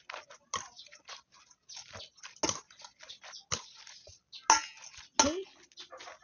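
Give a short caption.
Metal spoon clinking and scraping against a stainless steel bowl while shredded cabbage is mixed into beaten egg, with soft wet squishing of the cabbage between the clinks.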